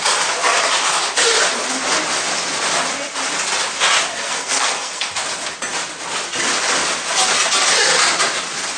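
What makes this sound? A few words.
balloons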